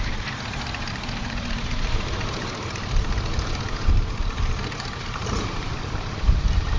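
Classic vehicle engines running as they pull away: a Pontiac Firebird Trans Am driving off and an old 1950s pickup truck creeping forward, with a steady low engine rumble.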